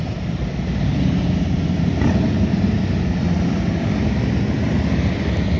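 A column of police motorcycles riding slowly past, their engines running together in a steady low drone that grows louder about half a second in.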